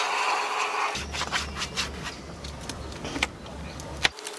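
Hands rubbing and pressing a vinyl decal's transfer sheet onto a boat hull: a dry scuffing for about the first second, then light scattered taps and crinkles over a low steady hum that stops near the end.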